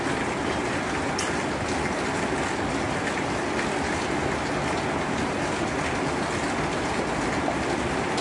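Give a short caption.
Steady rain making a constant even hiss, with a few faint clicks on top.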